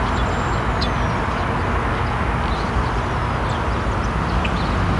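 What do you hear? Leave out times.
Steady low engine rumble with a wash of vehicle noise and birds chirping.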